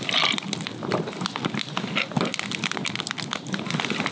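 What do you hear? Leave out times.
Wood fire crackling and popping in a small camp grill, a dense run of sharp snaps, with a few short hissing sounds over it.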